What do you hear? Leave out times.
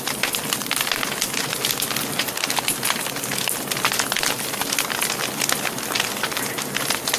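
Wood fire crackling: logs burning on glowing embers, with irregular sharp pops and snaps over a steady low rustle of flame.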